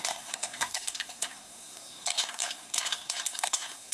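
Popcorn kernels popping in hot oil in a metal mess tin over a spirit burner: sharp, irregular pops, about four or five a second, with a short lull in the middle.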